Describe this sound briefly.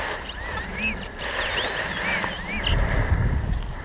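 Digging by hand in a forest floor of dry beech leaves: leaves and loose soil rustle and scrape under gloved hands and a small shovel.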